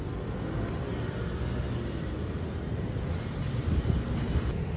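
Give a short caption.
Street traffic noise: a steady low rumble of passing road traffic.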